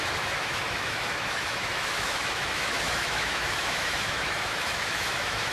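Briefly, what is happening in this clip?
Indoor swimming pool ambience: a steady wash of water noise from a swimmer's strokes and the lapping water in the pool.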